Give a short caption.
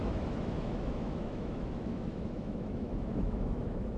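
Rushing surf and wind in a steady noisy wash that swells and fades.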